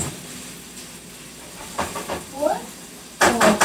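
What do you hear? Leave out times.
A quick run of about eight sharp clinks, a kitchen utensil knocking against a pot or bowl, over a low steady hiss of food frying.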